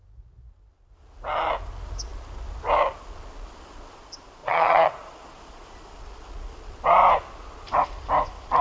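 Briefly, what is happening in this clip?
Roe deer barking in alarm.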